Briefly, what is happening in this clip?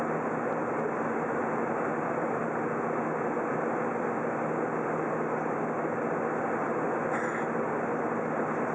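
Steady cabin noise inside an Airbus A320 in flight: the engines' drone and the rush of air, heard from a window seat over the wing, with a constant low hum under it.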